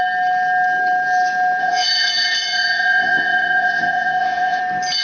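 A small bell struck twice about three seconds apart, each stroke ringing on into the next, signalling the start of the mass.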